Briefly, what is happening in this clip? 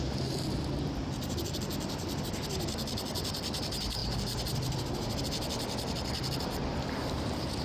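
Soft pastel sticks scraping and rasping over rough asphalt in repeated strokes, over a steady background of street noise.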